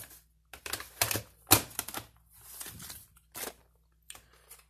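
Plastic clicks and knocks from a VHS cassette and its plastic case being handled and set down: about half a dozen irregular taps, the loudest about 1.5 s in.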